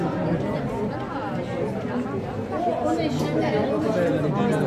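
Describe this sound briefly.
Crowd chatter: many people talking at once, their voices overlapping continuously so that no single speaker stands out.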